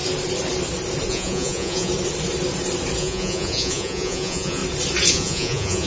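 Light rustling and scraping of paper-covered cardboard as the divider panels inside a cardboard box are pressed into place, over a steady background hum and hiss. The rustles are clearest near the end.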